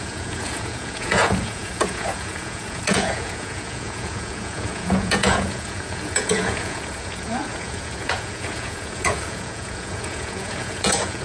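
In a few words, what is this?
frying pan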